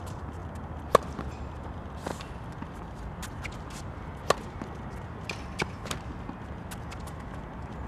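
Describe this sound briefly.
Tennis racket striking the ball.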